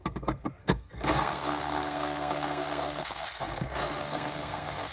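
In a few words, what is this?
cordless ratchet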